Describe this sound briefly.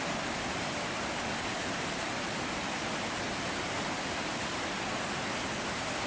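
Kettle River in high flood pouring as white water through the rocky Cascades canyon: a loud, steady, even rush of water.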